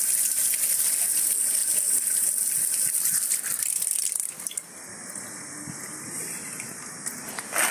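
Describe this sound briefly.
Water gushing from an outdoor tap into a cut-open plastic bottle.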